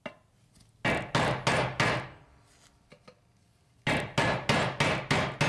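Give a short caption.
Quick hammer blows on a tool set against the edge of an old shaft seal in an NP208 transfer case bore, driving the seal out.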